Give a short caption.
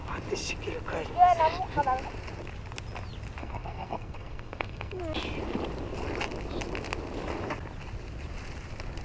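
Intermittent talk between adults and a child in short phrases with pauses, not in English.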